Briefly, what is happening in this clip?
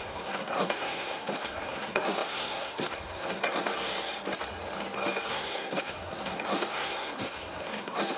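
Heidelberg Windmill platen letterpress running: a steady, rhythmic mechanical clatter of rapid clicks and knocks over a steady hum.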